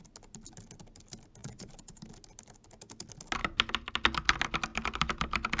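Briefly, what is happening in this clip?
Continuous typing on several keyboards, one after another: mechanical switches (Akko Jelly Purple, G3ms Sapphire, Kailh Box Black).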